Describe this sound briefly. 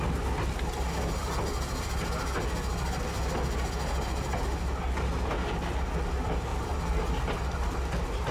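Railroad car rolling along the track, heard from aboard the train: a steady low rumble with wheels clicking over rail joints.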